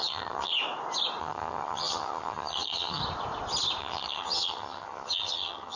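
Small birds chirping repeatedly in short calls, several a second, over a steady background hiss. A brief low rumble comes about two and a half seconds in.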